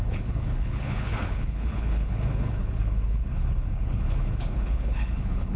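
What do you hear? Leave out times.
A Princess V39 motor yacht's engines and hull heard from inside the cockpit while it pushes through heavy, breaking seas.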